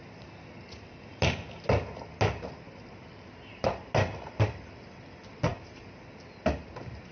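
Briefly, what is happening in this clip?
A volleyball being hit by hand again and again in a solo rally.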